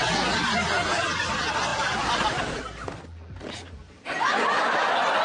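Sitcom laugh track: a studio audience laughing, dying away about three seconds in, then a second, louder wave of laughter about a second later.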